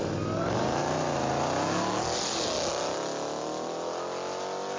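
Jeep Grand Cherokee Trackhawk's supercharged 6.2-litre V8, tuned to about 1000 hp, accelerating hard as the SUV drives off, its pitch climbing steadily through the second half and falling sharply near the end. A burst of hiss is heard about two and a half seconds in.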